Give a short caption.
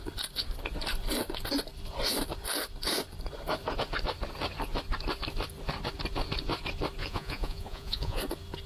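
Close-miked eating of spicy instant noodles.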